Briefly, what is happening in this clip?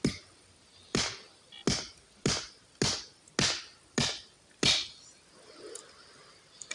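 Hatchet chopping wood on a driftwood log.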